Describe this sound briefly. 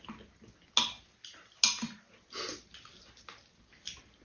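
Two people eating fried rice: spoons scraping and clicking against ceramic bowls, with quiet chewing, in short irregular sounds.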